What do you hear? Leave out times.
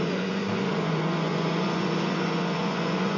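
Heavy bus engine running hard under load as the bus tries to drive out of deep mud, a steady drone whose pitch dips briefly and climbs back again several times.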